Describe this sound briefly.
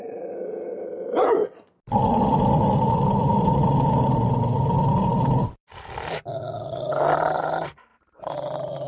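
Dog growling: a run of separate growl recordings joined one after another, each starting and stopping abruptly.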